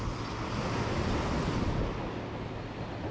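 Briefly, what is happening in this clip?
Small surf waves breaking and washing up a sandy beach, the rush of water swelling and easing in several surges.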